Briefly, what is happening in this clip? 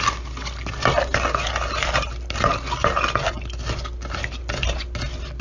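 A black spoon stirring chopped dates in water and sugar in a stainless steel saucepan, knocking and scraping against the pan in irregular strokes as the date filling cooks.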